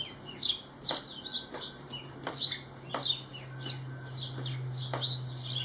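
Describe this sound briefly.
House sparrows chirping, a constant stream of short rapid chirps that is busiest in the first two-thirds, over a low steady hum.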